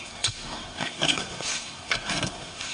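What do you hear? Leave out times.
Hand digging tool chopping and scraping into dump soil full of old glass and metal debris: sharp clinks at irregular intervals.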